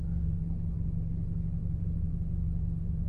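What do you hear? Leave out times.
Boat motor running steadily at low trolling speed, a constant low hum over a rumble.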